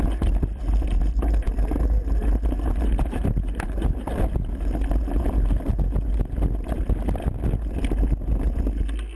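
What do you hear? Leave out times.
Loud wind buffeting on an action camera's microphone during a fast mountain-bike descent of a rough dirt trail, with constant rattling and knocks from the bumps.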